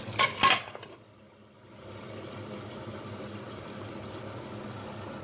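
Aluminium lid put on a cooking pot: two metallic clanks about half a second in, ringing briefly. A steady low hum follows.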